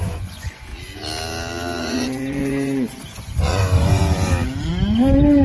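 Black beef cows mooing, about four long calls one after another; the last call near the end rises and then falls in pitch.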